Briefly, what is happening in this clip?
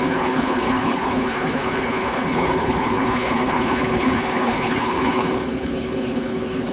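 Steady machinery hum in a shop, made of several fixed tones.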